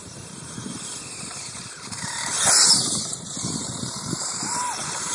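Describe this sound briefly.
Traxxas 1/16 Summit VXL electric RC truck driving on beach sand.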